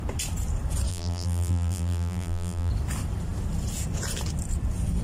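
Scattered soft rustles and crackles of hands handling strawberry plants, soil and a planter box, over a steady low rumble.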